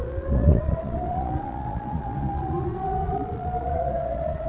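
Outdoor tornado warning sirens wailing, several at once, each slowly rising and falling in pitch so that their tones cross and overlap.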